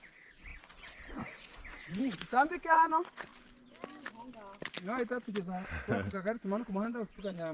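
Several people's voices talking, starting about two seconds in, with a few sharp clicks among them.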